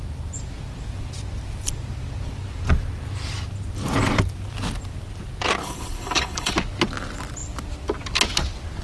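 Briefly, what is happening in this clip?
Scattered sharp clicks and knocks, about ten in all.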